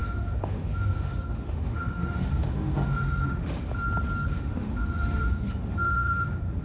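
A vehicle's reversing beeper sounding about once a second, each beep a steady high tone lasting just over half a second, stopping near the end. A constant low rumble runs underneath.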